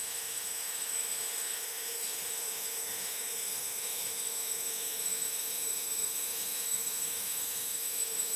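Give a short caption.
Electric drill spinning a homemade abrasive cutting disc, made from a cut-down grinder cut-off wheel, against a metal EMT conduit tube. A steady motor whine runs under a loud, high grinding hiss as the disc cuts through the tube.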